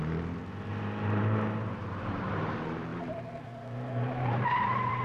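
A car engine running, rising in pitch near the end, followed by two short, loud tire squeals.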